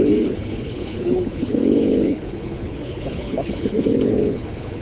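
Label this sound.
pigeon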